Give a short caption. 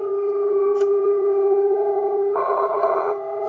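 A chorus of gray wolves howling, several long, held howls at different pitches overlapping one another. Now and then a voice breaks off and a new howl slides sharply up into its note.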